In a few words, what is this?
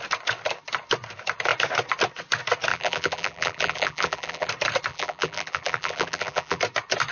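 computer keyboard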